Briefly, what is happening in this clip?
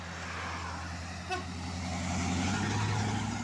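Full-size conversion van driving past.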